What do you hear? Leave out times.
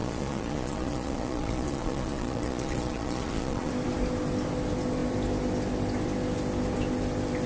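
Aquarium pump running steadily, a constant low electric hum under the sound of circulating water trickling and splashing, with faint scattered drips and ticks.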